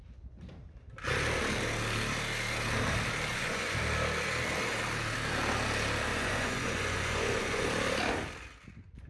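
Cordless reciprocating saw cutting up through plywood roof sheathing. It starts about one and a half seconds in, runs steadily for about seven seconds, and cuts off suddenly. A few light knocks come before it starts.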